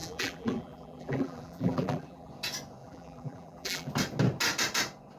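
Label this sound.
refrigerator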